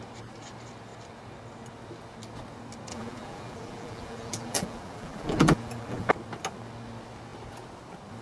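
A handful of light clicks and knocks in the second half as hands work the metal hinge hardware of a Westfalia pop-top, over a faint steady hum.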